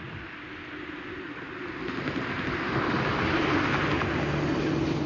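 A car driving over the level crossing and passing close by, tyre and engine noise swelling to a peak about three and a half seconds in, then fading.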